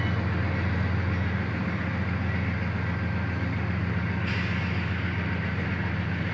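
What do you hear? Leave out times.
Amtrak Superliner double-deck passenger cars of the Coast Starlight rolling slowly past close by, a steady low rumble of wheels on rail with faint clicking over rail joints.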